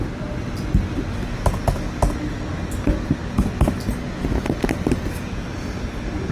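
Typing on a computer keyboard: about a dozen irregular keystrokes, a few of them louder in the middle, over a steady faint background noise.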